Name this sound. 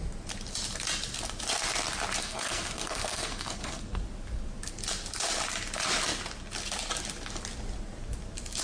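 card pack wrapper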